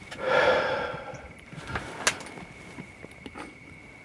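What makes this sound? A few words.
breath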